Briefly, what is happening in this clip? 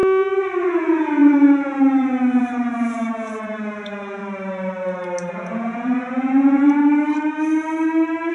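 Siren sounded through a Toshiba public address amplifier.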